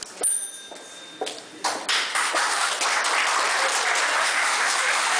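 Audience clapping, starting about one and a half seconds in and going on steadily. Just before it comes a short knock with a brief ringing ping.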